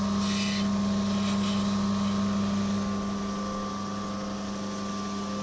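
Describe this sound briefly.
Lapidary grinding machine running with a steady motor hum while a piece of opal is ground on its water-fed wheels.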